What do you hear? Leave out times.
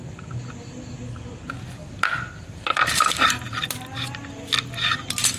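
Thin steel transformer laminations clinking and scraping as they are pried out of a small transformer's E-I core with a screwdriver and pliers.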